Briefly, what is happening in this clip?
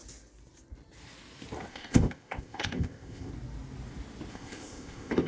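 A few sharp clunks and knocks.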